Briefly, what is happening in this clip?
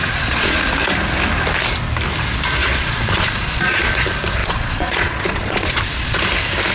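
Cut mud crab pieces sizzling as they are stir-fried in hot oil and garlic in a metal wok, with a steady hiss. A spatula scrapes and clacks against the wok and the crab shells.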